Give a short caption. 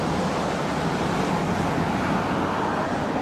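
Steady rushing noise of wind buffeting the microphone over the flow of the flooded river, with no distinct splashes or snaps standing out.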